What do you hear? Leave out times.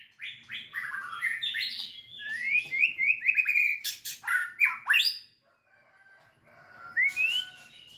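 White-rumped shama singing: bursts of rich, varied whistled phrases and rapid trills, broken by short pauses, with a few sharp clicks among the phrases.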